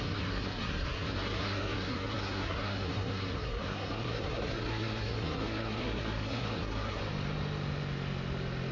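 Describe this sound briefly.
Single-cylinder engine of a TVS Apache 200 motorcycle running under way, its pitch stepping up and down with throttle and gear changes.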